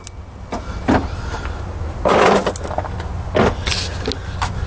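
Handling noise from moving around and working with metal parts: a few scattered knocks and a longer scuff about two seconds in, over a low steady hum.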